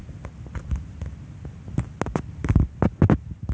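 A series of irregular thumps and knocks, sparse at first, then louder and closer together in the second half, the loudest a little over two and a half seconds in.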